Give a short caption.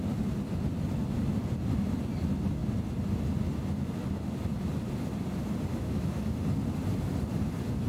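A passenger boat's engine running steadily as a low drone, with the hiss of water and wind over it.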